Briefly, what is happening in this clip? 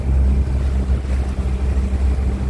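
Motorboat engine running steadily under way, a low even drone with a hiss of wind and water over it.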